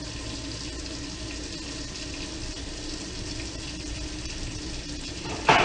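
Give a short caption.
Kitchen faucet running steadily into a sink whose clogged drain is backing up again.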